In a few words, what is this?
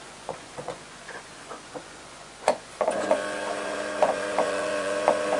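sewing machine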